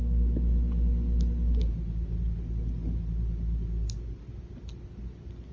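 Sparrow pecking at carpet: a few sharp, scattered beak clicks, about one and a half, three and a half and four and a half seconds in, over a steady low hum that fades about three and a half seconds in.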